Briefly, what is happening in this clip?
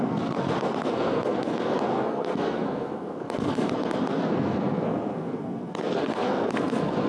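Aerial fireworks display: a dense, continuous barrage of shell bursts and crackling.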